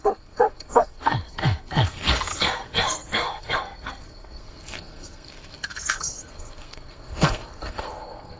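A woman's voice imitating animal calls: short, rapid cries about four to five a second, some sliding down in pitch, which fade out about four seconds in. A single sharp click follows a little past the middle.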